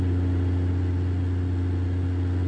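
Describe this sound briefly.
Steady drone of a Bombardier DHC-8 Q400's turboprop engine and propeller, heard inside the cabin beside the engine while in flight.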